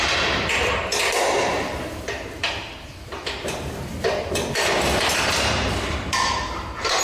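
Irregular knocks and bangs, about eight spread unevenly through the stretch, over a background of noisy clatter.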